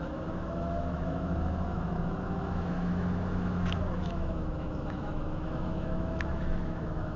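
Heuliez GX 127 city bus's diesel engine idling at a standstill, its pitch wavering slightly, with a few short sharp clicks about halfway through and again later.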